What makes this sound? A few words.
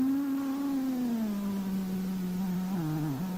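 RC car engine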